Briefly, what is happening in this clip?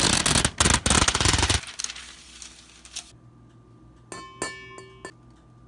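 An electric mixer whipping egg whites in a stainless steel bowl.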